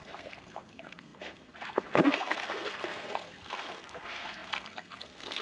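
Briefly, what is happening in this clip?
Water sloshing and splashing against the side of a boat as a large wels catfish is fought right at the boat.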